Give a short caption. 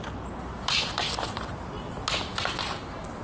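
Practice rapiers clacking together in a sparring exchange.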